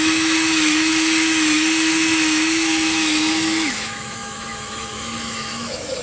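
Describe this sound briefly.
The electric motors and plastic gearboxes of a Huina RC excavator whining as the boom, arm and bucket move, in a string of separate runs that start and stop, the pitch bending up as each run starts and down as it ends.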